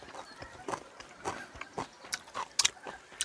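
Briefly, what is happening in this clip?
Eating sounds at a table: chopsticks clicking against a small bowl and a plate, with chewing.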